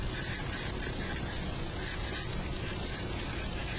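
Felt-tip marker scratching across paper in short, irregular strokes as a word is written by hand.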